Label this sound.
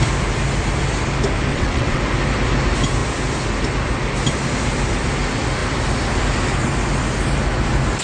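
compressed air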